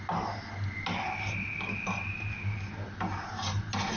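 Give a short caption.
Wooden spatula stirring and scraping chicken and vegetables in sauce in a frying pan: a few short scrapes and knocks against the pan, over a faint steady high tone.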